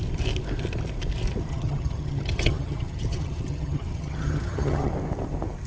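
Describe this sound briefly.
Scattered small clicks and rattles of fishing hooks, rigs and a plastic tackle box being handled, over a steady low rumble.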